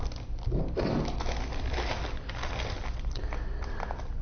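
Clear plastic bags around plastic model-kit sprues crinkling faintly as they are handled, with a brief louder rustle about a second in.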